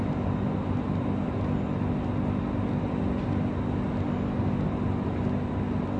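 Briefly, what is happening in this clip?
Steady low machine hum over an even wash of noise, unchanging in pitch and level.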